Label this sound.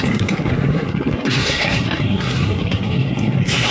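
water splashing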